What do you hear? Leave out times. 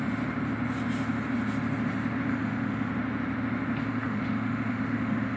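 Steady low mechanical hum of running machinery, unchanging throughout.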